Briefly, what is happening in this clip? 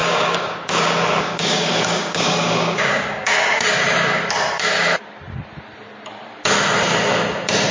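A hammer striking a steel punch held on a rivet head of a rusty padlock clamped in a vise, to drive the rivets out.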